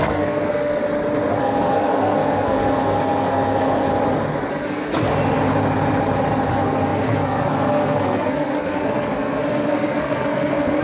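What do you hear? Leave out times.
Komunaras 67K25V universal milling machine running: a steady motor and gearbox hum with a whine that changes pitch several times. Each change comes with a sharp click.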